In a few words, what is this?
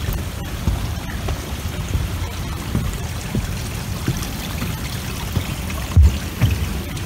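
footsteps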